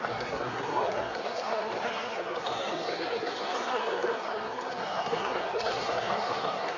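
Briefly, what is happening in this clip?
Basketball game sound in a large hall: a ball bouncing on the hardwood court, short high squeaks, and a steady mix of crowd and player voices.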